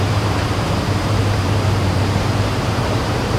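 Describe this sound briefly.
Steady low mechanical hum throughout.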